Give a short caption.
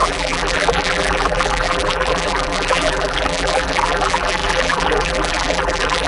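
Shallow stream of water flowing and trickling over pebbles, a steady, even burble.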